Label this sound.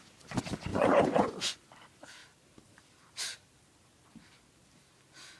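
dog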